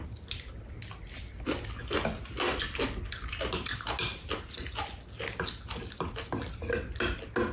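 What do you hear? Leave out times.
Spoons and chopsticks lightly clinking and scraping against ceramic rice bowls while stirring and scooping rice.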